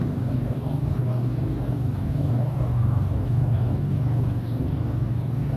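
Domestic cat purring close to the microphone, a steady low pulsing rumble that cuts off abruptly near the end.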